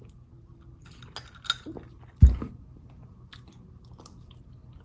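Close-up mouth sounds of eating fried potatoes: soft chewing with small wet clicks, and one loud, short low thump about two and a half seconds in.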